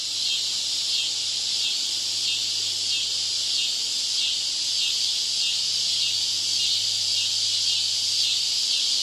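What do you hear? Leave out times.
Insects chirring in a faint, steady, high-pitched chorus with a fast pulsing trill.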